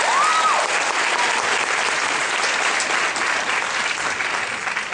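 Audience applauding, with a short rising-and-falling whistle from the crowd in the first second. The clapping thins toward the end.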